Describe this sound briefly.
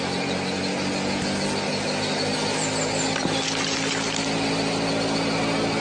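Small electric motor of a DIY model tractor running steadily with a whining gear hum.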